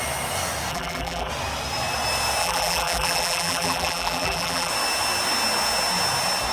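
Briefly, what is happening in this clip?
Electric motor running steadily with a high whine.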